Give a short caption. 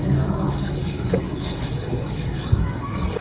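Crickets chirping steadily in a dense, pulsing chorus.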